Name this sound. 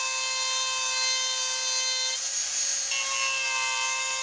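rotary tool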